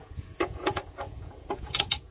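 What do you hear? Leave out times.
Socket and ratchet on the steel sump drain plug of a Peugeot 307 engine, loosening it to drain the old oil: scattered sharp metallic clicks and clinks in small clusters.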